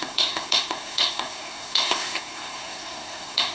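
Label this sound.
trackpad click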